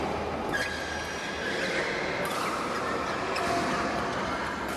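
Badminton rally: rackets striking the shuttlecock in sharp hits a second or so apart, with shoes squeaking on the court floor over a steady noisy background.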